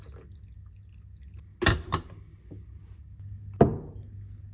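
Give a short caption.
Coffee poured from a glass carafe into a ceramic mug, a faint trickle over a low hum.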